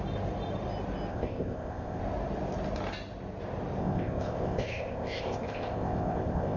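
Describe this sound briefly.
Steady kitchen roar, loud and continuous with a low hum under it, and a few faint knocks of utensils.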